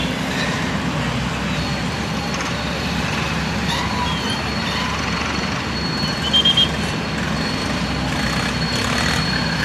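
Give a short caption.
Komatsu tracked hydraulic excavator's diesel engine running steadily under load while it moves a concrete culvert pipe.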